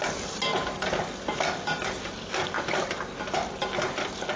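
Chopped onion frying in melted butter in a stainless steel saucepan: a soft sizzle under irregular scrapes and taps of a wooden spatula stirring against the pan, a couple a second.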